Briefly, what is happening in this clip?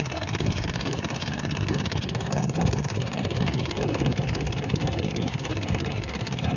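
Fishing boat's engine running steadily, a constant even drone.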